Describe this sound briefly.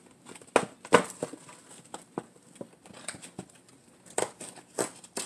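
A cardboard fried-chicken box being opened and handled: irregular rustling, crinkling and tearing of the paperboard flaps, with sharp crackles scattered throughout.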